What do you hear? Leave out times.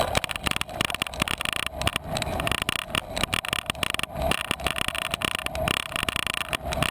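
Bicycle riding over a rough grassy trail, heard through the bike-mounted camera: a steady rolling rumble and hum with frequent irregular knocks and rattles as the bike and camera jolt over bumps.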